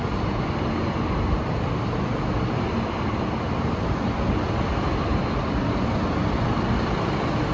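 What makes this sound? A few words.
truck engine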